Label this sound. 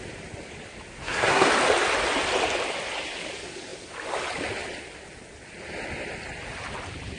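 waves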